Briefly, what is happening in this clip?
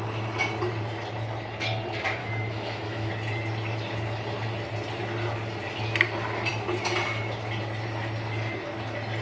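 A metal spoon clinking and scraping against a clay cooking pot as a coconut-milk prawn curry is stirred.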